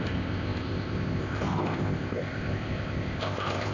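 Water splashing twice as a hand grabs a large sturgeon by the tail at the side of a boat, over a steady rushing background.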